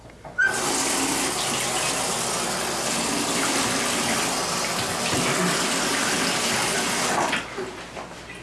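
Bathroom sink faucet running into a basin while someone washes his face. The water comes on about half a second in as a steady hiss and shuts off about seven and a half seconds in.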